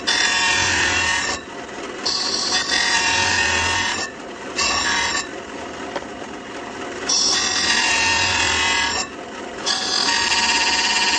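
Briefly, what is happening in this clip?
Drill press spinning a hole saw of about 4 inches as it cuts curved slots into a wooden block: a steady, high, ringing whine over a low motor hum, broken off abruptly several times.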